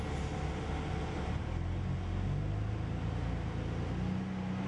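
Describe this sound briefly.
Dennis Dragon double-decker bus's rear-mounted diesel engine running, heard from inside the saloon.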